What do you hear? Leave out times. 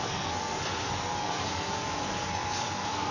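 Machinery of a candy-bar forming and packaging line running: a steady mechanical din with a constant mid-pitched whine through it.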